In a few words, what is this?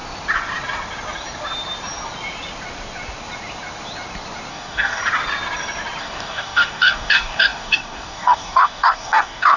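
wild turkey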